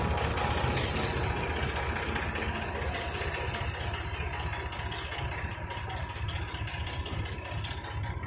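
Steady low rumble, with light clattering and rattling as a laser-level transmitter and its metal tripod are handled.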